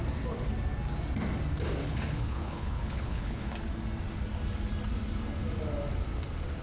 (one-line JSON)
{"title": "Poznan, Jana III Sobieskiego housing estate - in front of pizza place", "date": "2014-07-14 21:44:00", "description": "recorded in front of pizza place. staff taking phone orders and serving customers. TV on. damp evening, rain drops falling from trees.", "latitude": "52.46", "longitude": "16.91", "altitude": "99", "timezone": "Europe/Warsaw"}